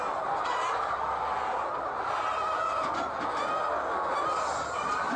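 A large flock of laying hens clucking and calling all together in a steady din, with a few sharper individual calls standing out above it.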